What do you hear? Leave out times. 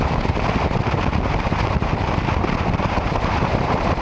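Steady rush of wind on the microphone and road noise from a motorcycle cruising at highway speed, even and unbroken throughout.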